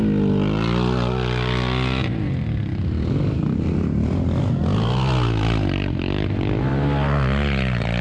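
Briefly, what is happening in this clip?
Quad (ATV) engines revving hard in three bursts, the pitch climbing and dropping each time, with a steady engine drone between.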